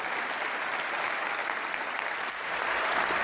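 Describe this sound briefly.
Applause from a large audience in a standing ovation.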